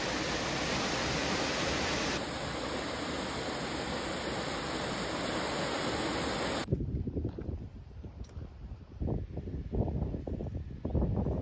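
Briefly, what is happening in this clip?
Waterfall rushing into a rocky plunge pool.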